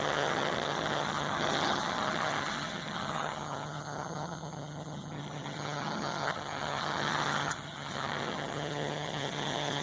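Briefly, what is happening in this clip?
Small waves lapping and washing up on a sandy beach.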